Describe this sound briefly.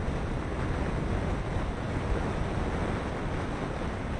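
Open-cockpit Caterham 7 at speed on track: a loud, steady rush of wind over the small onboard camera's microphone.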